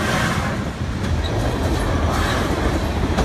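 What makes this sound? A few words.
freight train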